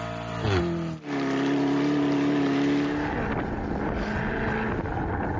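Lamborghini Urus's twin-turbo V8 accelerating under load while towing a skier through snow: the note climbs and shifts about half a second in, holds steady for about two seconds, then turns into a rougher rush.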